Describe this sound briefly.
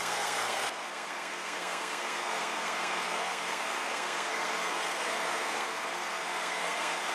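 Shopsmith Mark V woodworking machine running: a steady motor hum and whine with several held tones over a broad hiss.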